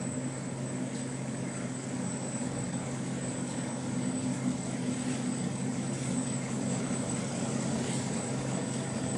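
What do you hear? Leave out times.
Cash register paper roll slitting and rewinding machine.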